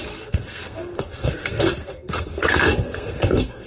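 Scissors cutting the packing tape on a cardboard box, with scattered crackles and scrapes of cardboard. A louder scraping rasp comes about two-thirds of the way in, and a sharp knock near the end as the box is handled.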